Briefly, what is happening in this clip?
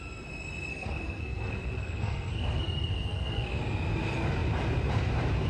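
R160A subway car running through the tunnel, the low rumble of wheels on rail growing louder as it gathers speed, with a high-pitched wheel squeal coming and going over it.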